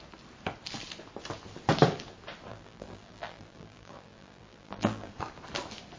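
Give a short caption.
Spearguns being fitted into the gun holders on an orange PVC spearfishing buoy: scattered handling clicks, knocks and rustles of plastic and PVC.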